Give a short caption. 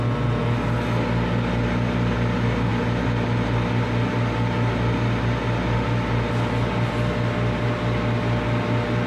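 Capsules and tablets clinking onto a microwave oven's glass turntable over a steady low hum.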